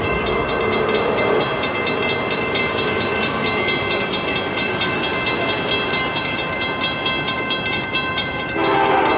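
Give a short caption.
Slow Union Pacific freight of empty well cars rolling past, hauled by EMD SD70-series diesel locomotives.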